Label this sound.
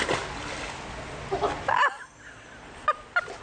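splash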